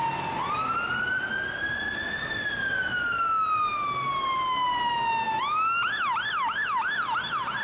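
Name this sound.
siren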